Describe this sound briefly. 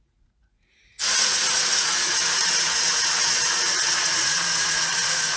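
Cordless drill spinning in several bursts to twist stainless steel lock wire into a twist-wire loop around a rod held in a vise. There are a few short runs.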